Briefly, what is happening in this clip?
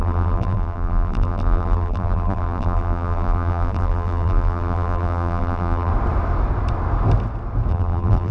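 Steady engine and road noise heard inside the cab of a Volkswagen Saveiro pickup cruising along a highway, with a dense low rumble throughout.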